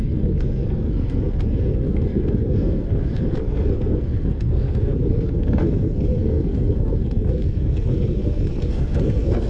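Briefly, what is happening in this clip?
Wind buffeting the microphone of a bike-mounted camera while a cyclocross bike is ridden at speed over a rough dirt course: a steady low rumble with scattered clicks and rattles from the bike.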